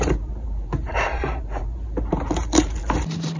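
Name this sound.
plastic wrap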